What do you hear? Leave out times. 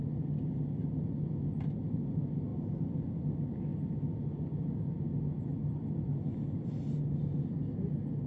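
Steady cabin rumble of an Airbus A320 taxiing, its jet engines running at low power, with a faint steady whine above the rumble.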